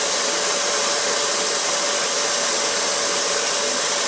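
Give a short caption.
Shoemaker's finishing machine with wire-brush wheels switched on.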